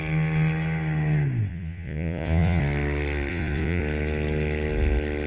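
Engine of a small home-built mini speedboat running at speed across the water, its revs falling sharply about one and a half seconds in and climbing straight back up, then holding steady.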